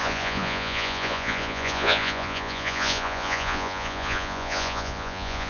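Water lapping and trickling against jetty rocks, faint and steady, with scattered small ticks.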